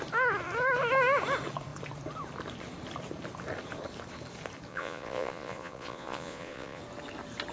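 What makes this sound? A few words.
puppy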